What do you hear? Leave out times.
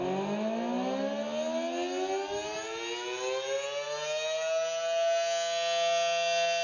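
Federal Signal Model 5T outdoor warning siren.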